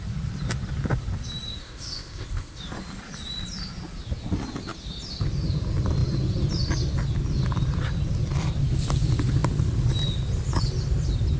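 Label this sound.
bird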